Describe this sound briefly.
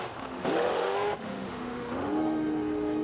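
Drag-racing car engines at full throttle. One car launches and its engine climbs in pitch again and again as it pulls away.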